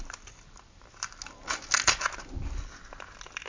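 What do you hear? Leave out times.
Scissors snipping through layers of duct tape, with the tape tearing and crinkling as fingers peel it back. Irregular snips and rips come one after another with short pauses between.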